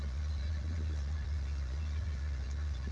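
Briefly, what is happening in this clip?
Fishing boat's inboard engine running steadily under way, a constant low drone, with the hiss of water rushing past the hull and a few faint knocks.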